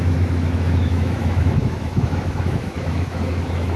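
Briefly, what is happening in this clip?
A steady low hum.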